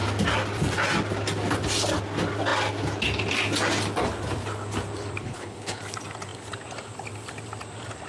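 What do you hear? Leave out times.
A dog lapping water from a bucket: a steady run of small, quick wet clicks.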